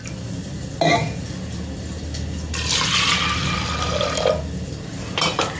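Water being poured into a pressure cooker over soaked urad dal, a hissing pour lasting about two seconds midway. Before it, about half a second in, there is one sharp knock, the loudest sound, like a vessel striking the cooker.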